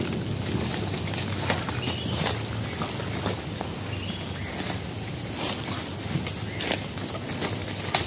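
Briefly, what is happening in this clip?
Rainforest insect chorus holding a steady high drone.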